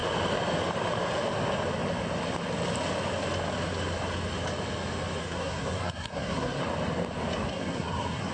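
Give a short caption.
Bobcat S650 skid steer loader's diesel engine running steadily under load as the machine raises its loader arms and drives around.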